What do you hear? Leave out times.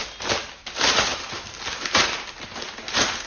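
Hands tearing and pulling at the wrapping of a small package that is hard to get open: a run of irregular rustles, scratches and crackles.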